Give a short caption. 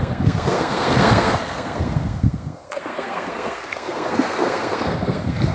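Small waves washing up onto a sandy beach, with wind buffeting the microphone.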